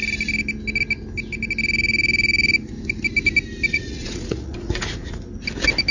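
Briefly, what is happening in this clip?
Handheld metal-detecting pinpointer sounding a steady high tone, breaking into rapid pulses and coming back as a fast-pulsing tone as it is moved over a buried metal target, a small piece of wire.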